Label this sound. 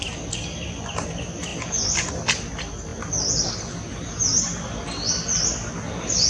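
bird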